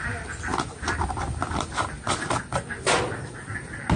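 Screw-on lid being twisted shut by hand on a glass jar, giving a run of irregular small clicks and scrapes.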